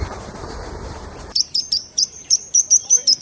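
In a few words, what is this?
bird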